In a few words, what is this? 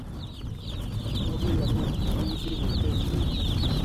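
wind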